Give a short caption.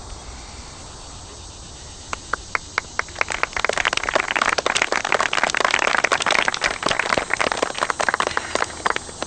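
A small group of people applauding.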